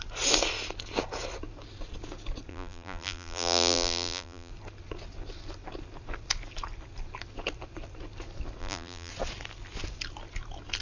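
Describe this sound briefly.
A person biting and chewing spicy skewered octopus close to the microphone: many small wet clicks, with several louder bites spread through.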